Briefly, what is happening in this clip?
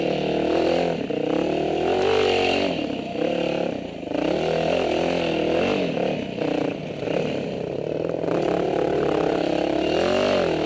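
Dirt bike engine under hard riding over rough trail, its pitch rising and falling continuously as the throttle is worked on and off.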